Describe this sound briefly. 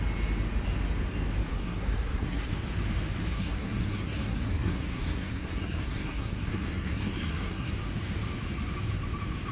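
Norfolk Southern freight train rolling around a sharp curve, its steel wheels squealing against the rails in several steady high tones over a low rumble.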